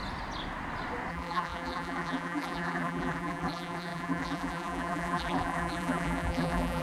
Berlin: Vermessungspunkt Maybachufer / Bürknerstraße - Klangvermessung Kreuzkölln ::: 22.05.2011 ::: 05:22
22 May 2011, 05:22